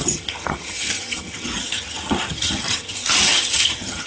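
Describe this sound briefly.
Cardboard carton being opened and its packing handled: flaps folded back and plastic-wrapped parts pulled out, making irregular rustles, scrapes and knocks.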